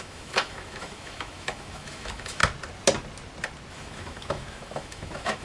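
Plastic cover strips on the base of an HP 15 laptop being pressed back into place by fingers, giving faint, irregularly spaced sharp clicks as they seat.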